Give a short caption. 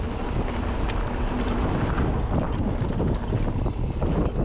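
Wind buffeting the camera microphone of a mountain bike in motion, a steady low rumble with many small rattles and clicks from the bike over rough ground.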